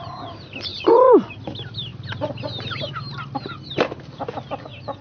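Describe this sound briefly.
Flock of young chickens and ducklings peeping busily while pecking grain from a plastic pipe feeder, with short taps of beaks on the plastic. Three loud clucking calls stand out.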